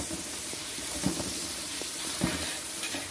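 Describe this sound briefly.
Onion-tomato masala sizzling in hot oil in a large metal pot as yogurt is stirred into it with a metal ladle.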